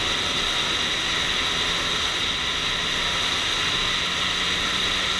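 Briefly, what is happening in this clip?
Motorcycle engine running at a steady cruising speed, with wind rushing over the helmet camera.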